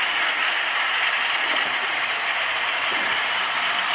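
Vintage Bachmann HO-scale powered track-cleaning car running along the rails, a steady, even whir from its motor and scrubbing brush.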